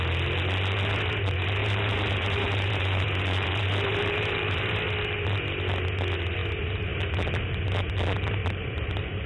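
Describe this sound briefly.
Dirt-track race car engine running hard on board the car, loud and continuous.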